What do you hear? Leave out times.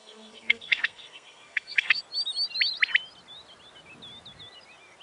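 Small birds chirping: many short, sharp downward-sweeping chirps and quick little runs of high notes, coming in irregular bunches with brief pauses between.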